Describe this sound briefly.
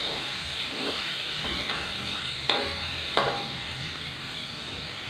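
Chillies, shallots, garlic, tomato and belacan shrimp paste sizzling steadily as they fry in oil in a metal wok. A metal spatula scrapes and knocks against the wok as it is stirred, with a few louder knocks now and then.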